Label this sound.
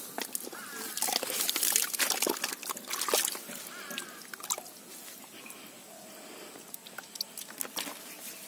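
mud squelching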